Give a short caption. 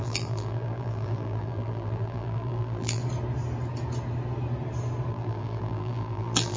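Hair-cutting scissors snipping through hair.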